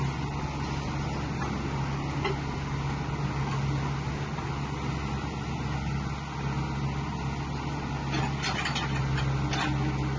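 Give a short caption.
SANY mini excavator's diesel engine running steadily under load while the boom and bucket are worked.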